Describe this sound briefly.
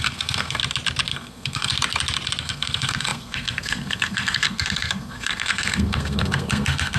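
Typing on a TX1800 custom mechanical keyboard with Cherry MX Black linear switches lubed with Krytox 105, a brass plate and Signature Plastics DCS keycaps.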